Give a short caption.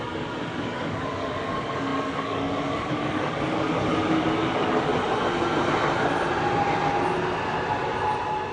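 An agilis electric multiple unit, an Alstom Coradia Continental, approaches and runs past at close range, growing steadily louder. Its motor whine rises in pitch as it comes on.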